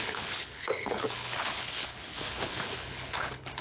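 Thin plastic shopping bag rustling and crinkling as hands rummage through it, with a few sharp crackles.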